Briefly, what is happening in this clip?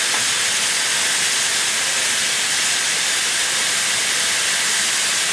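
Steam locomotive.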